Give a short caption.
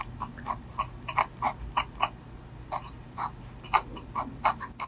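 Brause Steno index-finger dip pen nib scratching on paper, writing Korean letters in quick short strokes. The strokes come in three runs.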